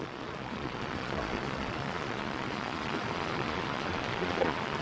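Rushing whitewater of a river rapid: a steady noisy hiss of moving water that builds over the first second and swells again near the end.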